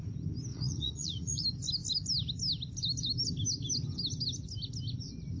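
Indigo bunting singing: a quick run of high, sweeping, partly paired notes lasting about four and a half seconds, over a faint steady high tone and low background rumble.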